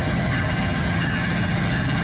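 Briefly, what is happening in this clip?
Amtrak GE P42DC diesel locomotive and its passenger cars rolling past.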